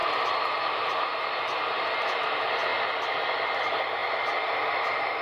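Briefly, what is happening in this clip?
HO-scale model diesel locomotives running together in a consist, their onboard sound units playing diesel engine sound as a steady running noise.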